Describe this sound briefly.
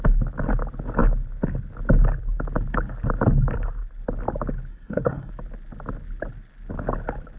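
Small waves lapping and slapping irregularly against the hull of an inflatable stand-up paddle board, over a steady low rumble of wind on the microphone.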